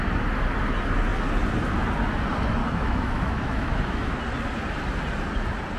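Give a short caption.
Street traffic noise as cars drive past on a city road.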